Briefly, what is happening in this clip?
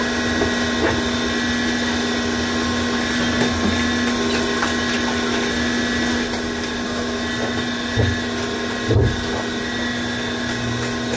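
A steady machine hum under light taps and scrapes of a pastry brush against a plate and a baking pan as condensed milk is brushed on.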